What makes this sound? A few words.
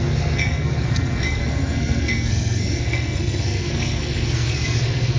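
passenger train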